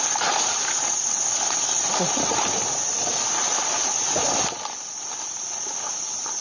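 Insects keep up a steady high-pitched buzz, which drops off abruptly a little past halfway, over the light rustle and crackle of footsteps pushing through leafy undergrowth.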